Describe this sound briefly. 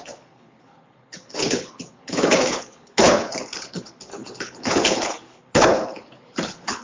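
Tech Deck fingerboard wheels rolling back and forth over a cardboard halfpipe.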